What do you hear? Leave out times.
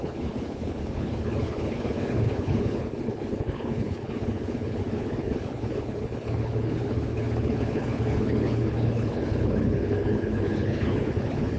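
A fishing boat's diesel engine runs steadily with a low hum as the boat manoeuvres alongside the quay, its propeller churning the water.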